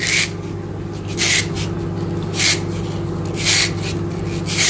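Handheld spiralizer shaving a large white radish into ribbons: a short rasping cut with each twist, five in all, about one a second, over a steady low hum.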